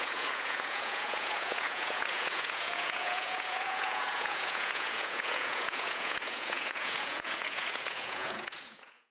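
Audience applauding steadily, with a few voices mixed in; the applause fades out about eight and a half seconds in.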